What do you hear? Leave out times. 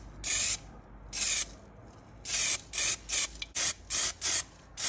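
Paint being sprayed onto a stripped diecast model car body and its small parts, for the primer and colour coats.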